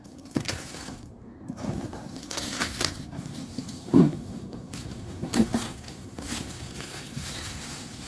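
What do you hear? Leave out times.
Clear plastic shrink-wrap crinkling and crackling in irregular bursts as it is torn and pulled off a cardboard game box by hand, with a few louder crackles among them.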